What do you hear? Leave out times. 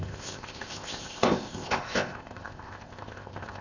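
Yogurt-and-potato curry bubbling at a boil in a steel pan, a steady simmering sound. A metal slotted spoon stirs it, clinking sharply against the pan a few times.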